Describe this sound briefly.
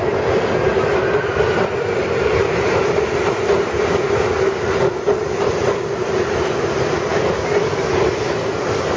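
1964 Budd R32 stainless-steel subway cars running along the platform at speed: a steady loud rumble of steel wheels on rail, with a continuous clickety-clack of wheels crossing rail joints.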